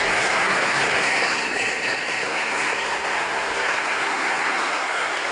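Concert audience applauding, the clapping slowly thinning and growing quieter.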